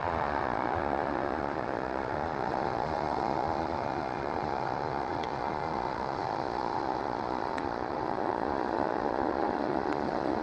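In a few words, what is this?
jet engine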